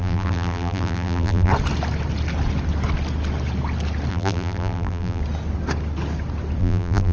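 Shallow seawater splashing and sloshing as stingrays crowd and thrash at the water's edge while being fed, with scattered sharp splashes.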